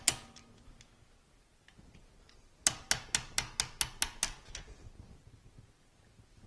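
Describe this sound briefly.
Light hammer taps on a thin screwdriver, metal on metal, driving the brake pad retaining pins out through the caliper.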